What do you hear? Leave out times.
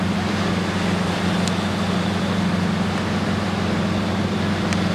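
Steady, unbroken roar of surf and wind, with a constant low hum underneath.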